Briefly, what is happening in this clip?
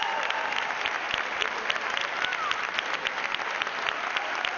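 Audience applauding steadily: dense, fast hand-clapping from a large crowd in a hall.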